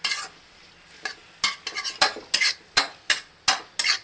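Metal spatula scraping and stirring chopped onions and tomatoes in a metal kadai, with a faint sizzle of frying underneath. The strokes are sparse at first, then come about three a second from about one and a half seconds in.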